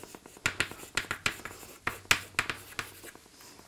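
Chalk writing on a blackboard: a run of short, faint scratchy strokes and taps as letters are written, stopping a little after three seconds in.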